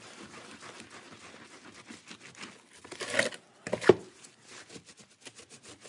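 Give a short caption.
Dry paper towels rubbing and crinkling over grouted glass mosaic tiles, buffing off the grout haze in quick scratchy strokes.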